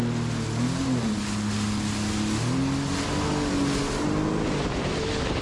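Sea-Doo FishPro jet ski engine running under way, its pitch shifting up and down several times as the throttle changes, with the rush of water and wind underneath.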